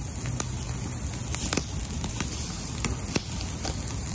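Campfire burning green grass and leaves, crackling with sharp, irregularly spaced pops.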